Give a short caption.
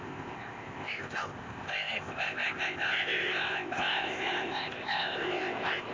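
Men's voices shouting and calling across an outdoor football pitch during play, many short calls overlapping.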